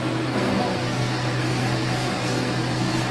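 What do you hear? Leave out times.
Vintage Otis traction elevator car riding with a steady hum.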